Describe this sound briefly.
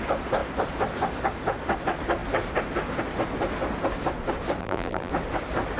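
China Railways JS class steam locomotive working a train, its exhaust beating in a fast, even rhythm.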